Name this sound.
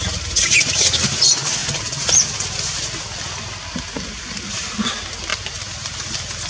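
engine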